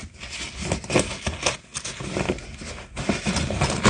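Irregular rustling, light scraping and small clicks and knocks of things being handled and moved about, as someone rummages for an item.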